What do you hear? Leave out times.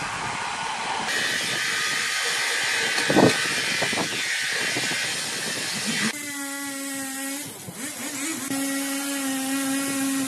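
Large band sawmill and log-handling machinery running: a steady mechanical whine that wavers slightly in pitch, broken off and restarted by several abrupt cuts.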